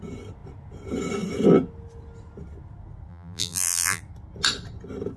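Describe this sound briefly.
An aluminium Coca-Cola can is handled and knocked against a wooden floor.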